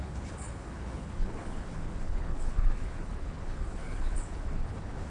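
Wind buffeting the microphone as an uneven low rumble that turns gustier about one and a half seconds in, with a few faint, brief high bird chirps.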